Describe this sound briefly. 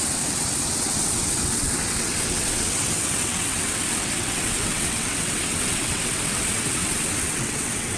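Mountain stream rushing over rocks.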